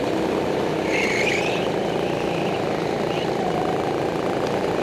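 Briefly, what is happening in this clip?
Go-kart engine running under the driver, its pitch rising and falling as the throttle opens and closes through the corners. A few brief high squeals come through at intervals.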